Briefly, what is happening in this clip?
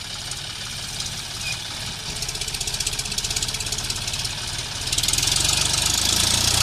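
John Deere 5050D tractor's three-cylinder diesel engine running under load as it pulls a loaded trolley through mud.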